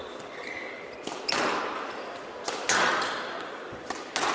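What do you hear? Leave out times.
A squash rally on a glass court.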